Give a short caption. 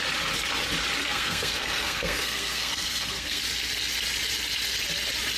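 Kitchen tap running into a stainless steel sink, the water splashing over dried chile pods in a plastic colander as they are rinsed by hand.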